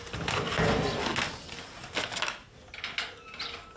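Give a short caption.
Workshop handling noises: paper crackling, and a few knocks and clicks as a small wheel is fitted onto the axle of a steel barbecue frame.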